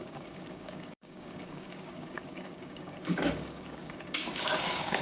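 Chickpea curry bubbling at a simmer in a steel pot, with a short thump about three seconds in and louder bubbling near the end.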